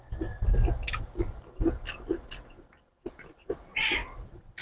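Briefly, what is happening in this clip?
Close-miked wet chewing and lip smacking of a person eating a mouthful of fish and rice.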